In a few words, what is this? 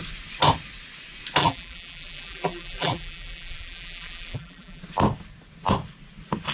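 knife chopping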